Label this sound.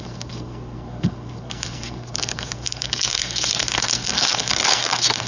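foil wrapper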